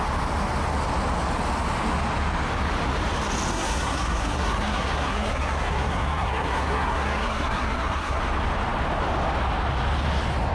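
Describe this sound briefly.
Steady road traffic noise: a continuous hum of cars and other vehicles passing on a busy city avenue.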